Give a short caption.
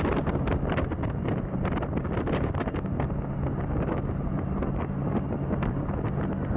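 Wind buffeting the microphone of a moving car at highway speed, over the steady low drone of the vehicle and its tyres on the road.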